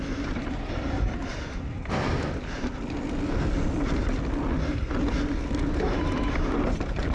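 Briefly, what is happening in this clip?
Electric mountain bike ridden down a dry, rutted dirt trail: a continuous rush of tyres on loose dirt, with frequent knocks and rattles from the bike over bumps and a steady low hum underneath.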